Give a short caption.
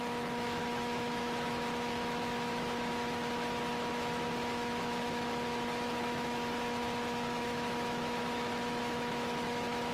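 Steady hiss with four constant steady tones, unchanging throughout: the audio carried by an FPV video downlink from a Sky Surfer glider in flight.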